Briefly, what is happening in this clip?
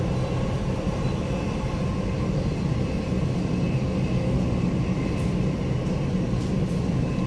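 Dubai Metro train running along the track, heard from inside the carriage: a steady rumble of rolling and running noise with a faint whine above it.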